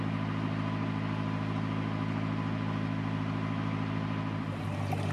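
A narrowboat's diesel engine running steadily, a low even drone. Its note changes slightly near the end.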